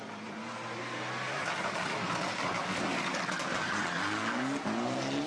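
Mitsubishi Lancer Evolution X rally car's turbocharged four-cylinder engine run hard through a tarmac corner, with a loud rush of tyre noise in the middle. The engine note climbs twice near the end as it accelerates away through the gears.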